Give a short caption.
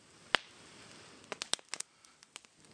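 Wood campfire crackling, with irregular sharp pops and snaps. A few stretches of rustling come and go over it.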